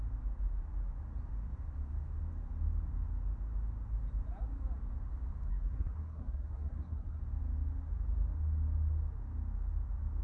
construction site, inside pvc pipe
urban rumour filtered through a pvc pipe found in a construction site. some nearby guards got curious and eventually kicked the recordist out of there...
Madrid, Spain, November 2010